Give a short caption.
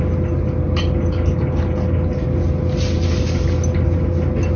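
A cat eating dry kibble from a ceramic bowl: scattered small clicks and crunches, heard over a steady low hum.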